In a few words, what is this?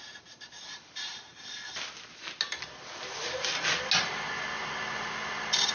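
wood lathe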